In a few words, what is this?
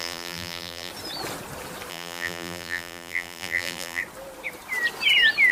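birds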